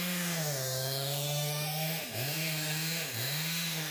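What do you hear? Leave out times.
Chainsaw bucking a felled pine tree: its engine note sags as the chain bites into the wood and climbs back as the load eases, over and over.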